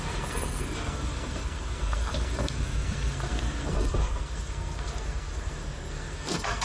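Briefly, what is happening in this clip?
Lifted Jeep Wrangler's engine running at low speed as it rock-crawls up a boulder-strewn trail, a steady low rumble, with several sharp knocks from tyres and chassis on rock.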